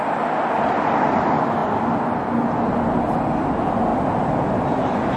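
Road traffic: cars driving past on a multi-lane road, a steady hiss of tyres and engines.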